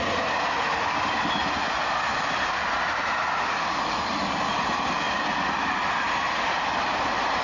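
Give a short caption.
A long freight train of hopper wagons rolling past close by, its steel wheels running loud and steady on the rails.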